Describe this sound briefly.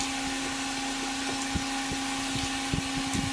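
Screwdriver and hands working on a plastic pressure washer trigger gun: many small, irregular clicks and taps of plastic and metal as the housing screws are turned. A steady low hum runs underneath.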